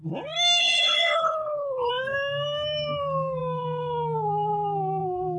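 A cat giving one long, drawn-out meow of about six seconds. It rises sharply in pitch at the start, is loudest about half a second in, then slowly falls in pitch until it stops near the end.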